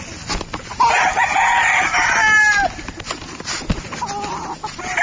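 Gamecock roosters crowing: one long crow about a second in that drops in pitch at its end, and another crow starting near the end.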